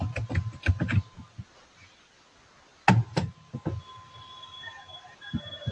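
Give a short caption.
Computer keyboard keys clicking in short clusters of typing, with pauses between.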